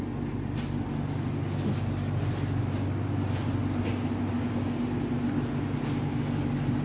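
Steady low hum with several held tones, typical of the refrigeration machinery in a chilled shop section, with a few faint ticks of handling.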